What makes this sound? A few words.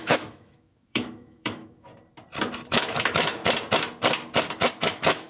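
impact wrench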